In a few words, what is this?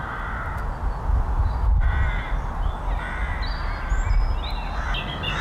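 birds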